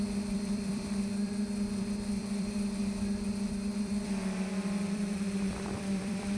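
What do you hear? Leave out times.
Quadcopter's DJI 2212 brushless motors and 9450 propellers, heard from the onboard camera: a steady, loud hum in flight over a rumble of wind.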